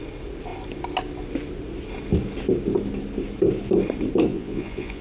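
Light clicks and knocks from a refrigerator condenser fan motor being handled and set back into a metal bench vise. There are about seven sharp knocks, the loudest about three and a half seconds in.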